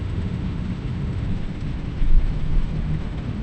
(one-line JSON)
{"title": "Bolton Hill, Baltimore, MD, USA - Cohen Plaza - Bush Bug", "date": "2016-09-12 13:25:00", "description": "Recording focused on bugs in a bush between the plaza and street. Audible sounds of people and cars passing, and nearby fountain.", "latitude": "39.31", "longitude": "-76.62", "altitude": "38", "timezone": "America/New_York"}